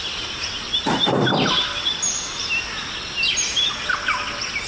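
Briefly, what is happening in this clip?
Small birds chirping and trilling again and again over a steady high hiss.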